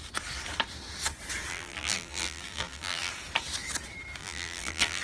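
Paper pages of a handmade junk journal being turned and handled: faint rustling with scattered soft taps and clicks.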